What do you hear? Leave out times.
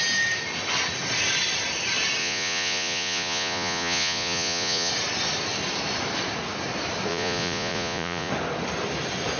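Freight cars rolling past at close range: steel wheels running on the rails, with steady clicking over the rail joints and brief high-pitched wheel squeals.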